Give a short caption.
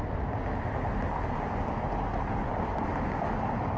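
Wind rushing over a bike-mounted camera's microphone while riding through city streets, with passing traffic around.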